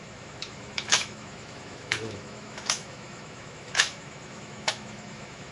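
About seven sharp clicks and clacks at irregular intervals, the loudest just after a second in and about four seconds in, from an airsoft rifle being handled.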